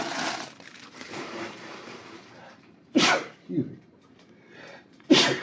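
Sealed foil card packs rustling and crinkling as they are handled, then a person sneezing twice, about two seconds apart, the sneezes being the loudest sounds.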